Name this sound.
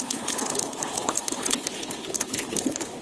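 gravel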